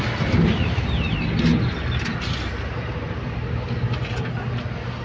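An engine idling steadily, with a few short bird chirps about a second in.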